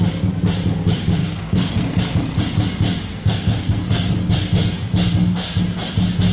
Sh-Luo temple 西羅殿 - Pilgrimage activity
The regional pilgrimage activity.進香活動
West Central District, Tainan City, Taiwan, March 2014